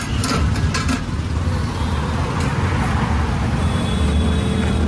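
Steady low rumble of road traffic, with a few sharp clinks of serving spoons against steel vessels in the first second.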